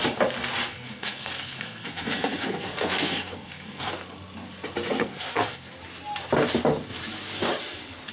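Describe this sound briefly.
Shoes set down on the wooden shelves of a pine shoe rack, a string of irregular knocks and clunks.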